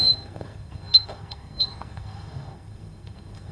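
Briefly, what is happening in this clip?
Multimeter continuity beeper.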